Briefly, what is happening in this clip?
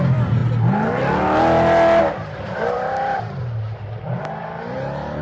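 Trophy Truck race engine at full throttle as the truck passes close by and accelerates away on a dirt course. The engine note climbs and drops with each of several upshifts.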